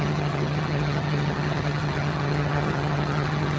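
A vehicle engine running with a steady low drone that holds one pitch, over a wash of traffic noise.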